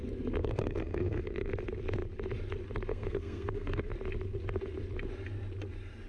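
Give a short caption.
Mountain bike riding fast down a dirt singletrack: a steady low rumble of knobby tyres on the trail, with a constant clatter and rattle of the bike over bumps.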